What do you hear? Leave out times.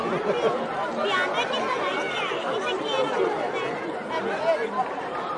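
Many voices chattering at once, overlapping so that no single speaker stands out: spectators on the touchline and young rugby players on the field.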